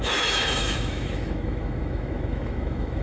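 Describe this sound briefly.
Steady low rumble inside a car.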